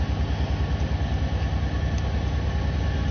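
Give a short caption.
Semi truck's diesel engine idling, a steady low rumble with a fast, even pulse, heard from inside the sleeper cab.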